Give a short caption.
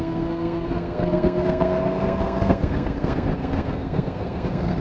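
Motorcycle engine running under way.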